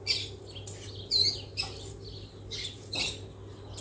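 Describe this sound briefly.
Pet budgerigars and parrots chirping.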